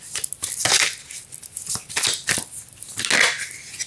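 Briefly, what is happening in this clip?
A deck of Dixit picture cards being shuffled and handled.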